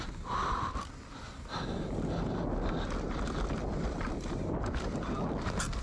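Wind rushing over a helmet-mounted camera while a mountain bike rattles over a rough trail, a steady noisy rumble broken by many sharp knocks.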